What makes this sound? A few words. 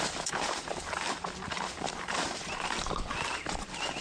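footsteps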